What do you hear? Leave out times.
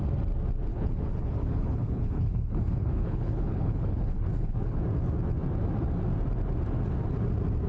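Car engine and tyre noise heard from inside the cabin while driving on asphalt: a steady low drone whose pitch shifts a little up and down as the engine speed changes.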